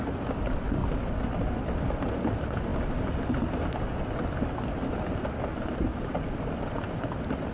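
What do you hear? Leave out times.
Steady rain falling, with a low rumble beneath it and scattered faint clicks.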